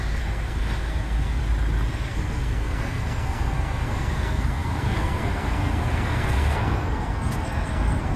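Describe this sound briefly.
Road traffic on a busy town street, a steady low rumble of passing cars and vans.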